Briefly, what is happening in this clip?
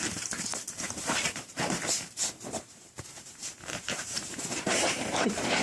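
Miniature schnauzer puppies playing, their paws and claws scuffling and pattering in quick, irregular clicks.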